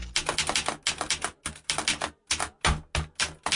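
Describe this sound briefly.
Paper crinkling and rustling as hands handle a thin translucent envelope and die-cut paper pieces.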